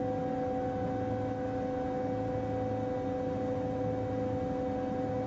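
Rally car engine running at steady revs: a constant drone with a few fixed tones over road and wind noise, unchanging throughout.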